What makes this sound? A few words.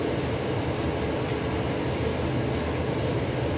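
kitchen machinery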